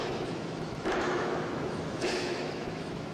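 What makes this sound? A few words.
construction machinery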